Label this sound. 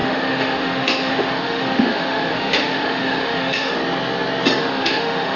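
tyre bar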